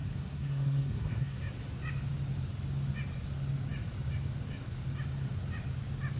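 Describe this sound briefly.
Small songbirds calling at a feeder.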